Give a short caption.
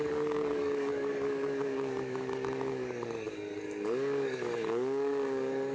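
Snowmobile engine running under way through deep snow, its pitch rising and falling with the throttle.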